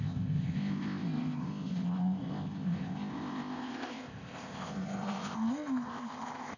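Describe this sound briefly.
Mk2 Ford Escort rally car's engine revving hard through the gears, its pitch climbing and dropping with each shift.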